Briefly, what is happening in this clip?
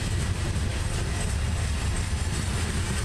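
Freight train cars, a string of open-top hopper cars, rolling steadily past: a continuous low rumble of steel wheels on rail with faint clicking.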